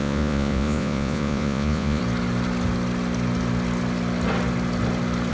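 Aquarium pump humming steadily, with water moving through the tank. Two brief soft knocks come about four seconds in and near the end.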